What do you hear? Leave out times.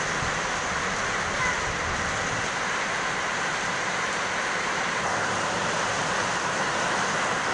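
Heavy rain pouring steadily, a dense even hiss.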